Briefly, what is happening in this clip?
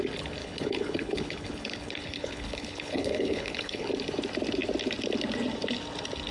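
Underwater water ambience.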